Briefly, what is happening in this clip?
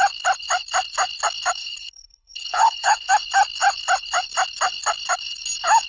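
Field-rat lure call.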